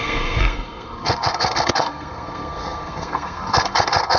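Upgraded M4 airsoft electric gun (AEG) firing two short full-auto bursts of rapid clicks, about a second in and again near the end, with one sharp crack during the first burst.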